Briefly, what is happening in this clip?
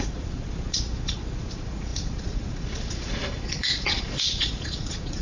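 Pop Rocks candy crackling and popping in a person's mouth.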